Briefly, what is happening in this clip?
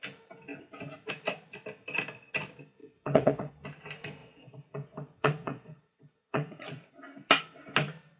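Irregular clicks, knocks and light rattles of hands fitting a MIG torch's brass connector onto a small wire feeder, metal and plastic parts handled against each other.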